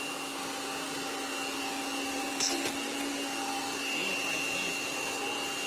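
Kirby G5 upright vacuum's motor running steadily in hose mode at its highest speed, a constant whine over the rush of air, with a hose that the owner thinks may be clogged. A brief sharp knock about two and a half seconds in.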